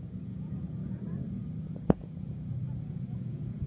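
One sharp click about two seconds in, from hands pressing the controls of a Sony RX10 III camera, over a steady low hum.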